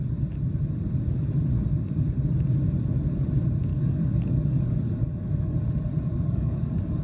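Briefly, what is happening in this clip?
Cabin noise of a Boeing 737 on final approach and landing: a steady low rumble of engines and airflow.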